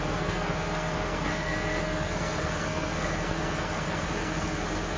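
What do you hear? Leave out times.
Sheet-piling rig running with a steady mechanical drone.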